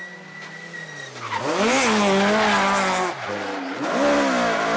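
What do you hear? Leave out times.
Rally cars, among them a Ford Escort Mk2, driven hard one after another. Their engines rev high, the pitch climbing through the gears and dropping at each shift or lift-off.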